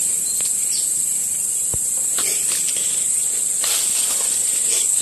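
Steady high-pitched insect chorus from the forest, with a few faint clicks and rustles of movement through dry leaf litter.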